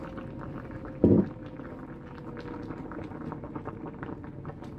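Salted water at a rolling boil in a stainless steel pot of breadfruit slices, a steady bubbling, with one short dull thump about a second in.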